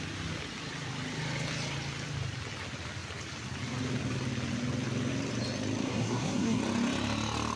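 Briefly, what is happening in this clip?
Street traffic.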